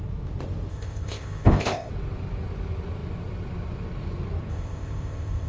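A door bangs shut about one and a half seconds in, with a short hiss after it, over the steady low hum of a VIRM electric train. A faint click comes just after the start.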